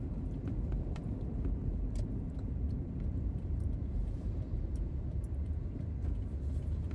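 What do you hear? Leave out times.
Road and engine noise of a moving car heard from inside.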